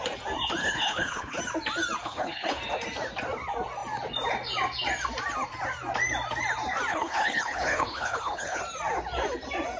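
A litter of young Australian Shepherd puppies squeaking and whining, many short high cries overlapping without a break.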